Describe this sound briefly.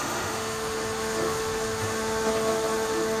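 Hydraulic power unit of a small scrap metal baler running with a steady hum.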